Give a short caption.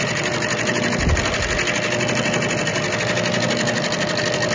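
Milling machine running with a roughing end mill climb milling the side of a metal T-nut blank: a steady machining drone.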